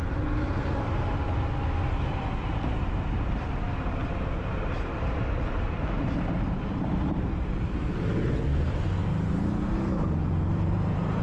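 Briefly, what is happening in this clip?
Wind rushing over the microphone of a camera on a moving bicycle.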